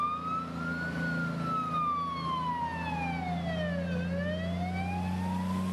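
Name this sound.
siren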